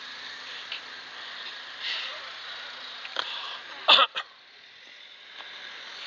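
Street traffic noise, a steady hum, with a brief loud vocal sound about four seconds in.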